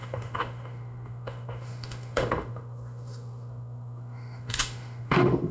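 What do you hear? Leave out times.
Scattered light clicks and knocks of metal and plastic parts and pliers being handled as a string trimmer's small carburetor is worked off its mounting.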